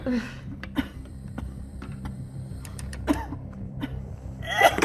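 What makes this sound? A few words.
person coughing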